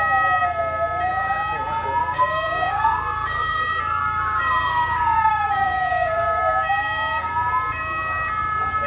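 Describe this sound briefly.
Several ambulance sirens sounding at once: slow rising-and-falling wails overlapping out of step, over a steady held tone and a low rumble.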